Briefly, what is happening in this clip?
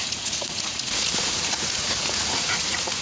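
Open wood fire crackling with scattered sharp pops under spit-roasting chickens, over a steady hiss of outdoor background noise.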